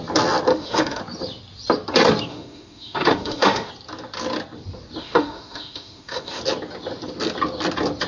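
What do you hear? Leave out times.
Socket ratchet clicking in irregular runs as the 22 mm (7/8 in) drain plug of an RV water heater tank is backed out.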